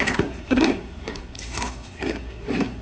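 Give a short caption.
Crushed ice being bitten and chewed, a dense run of sharp crunches.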